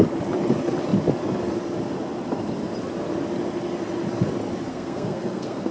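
Engine and road noise heard from inside a slowly moving vehicle: a steady hum with a few short knocks and rattles from the rough road.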